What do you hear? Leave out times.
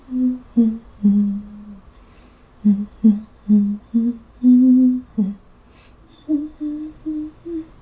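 A woman humming a slow, wordless tune to herself in held notes broken into short phrases.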